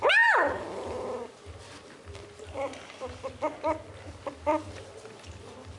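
Beagle puppies about three weeks old squabbling in play. One loud yelp rises and falls in pitch just after the start, then a run of short whimpering yips comes about three to five seconds in.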